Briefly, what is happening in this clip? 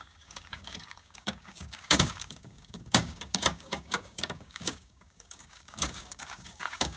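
Irregular knocks and cracks as an RV window frame is pried and pulled loose from its aluminum-sided wall with a flat metal pry bar.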